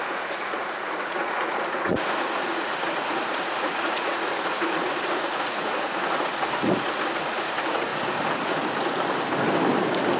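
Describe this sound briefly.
Heavy storm rain pouring steadily, an even hiss.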